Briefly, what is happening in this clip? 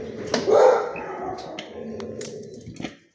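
A dog barking in a shelter kennel.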